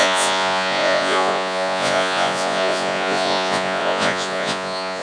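A basketball bounced a few times on a hardwood gym floor, short thuds the last two about half a second apart, over the chatter of a crowd in the stands.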